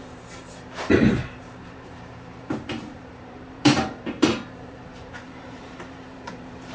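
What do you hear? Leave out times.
Sheet-metal cover and chassis of a rack-mount audio interface being handled and lifted apart.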